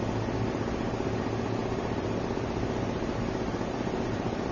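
Display freezer's hermetic compressor running steadily with a low hum while refrigerant is charged into it through the gauge manifold.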